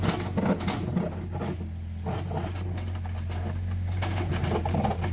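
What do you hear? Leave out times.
Excavator's diesel engine running steadily, with irregular knocks, clanks and scrapes of the bucket working rock and soil.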